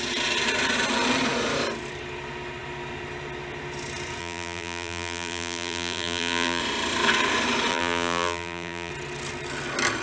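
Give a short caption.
Skew chisel cutting a spinning willow spindle on a wood lathe: the shaving cut swells and fades in repeated passes over the lathe motor's steady hum.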